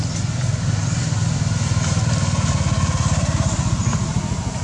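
A motorcycle engine running with a low, rapid throb that swells to its loudest about three seconds in and then eases off.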